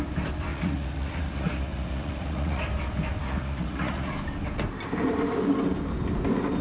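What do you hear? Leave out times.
Hyundai 140LC-7 crawler excavator's diesel engine running under load while it digs, with knocks and clanks from the bucket working soil and swinging loads to a dump truck.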